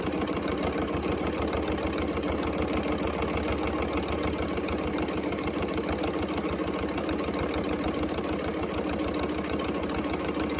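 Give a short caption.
Electric sewing machine running at a steady speed, its needle stitching rapidly through terry towel and layered fabric.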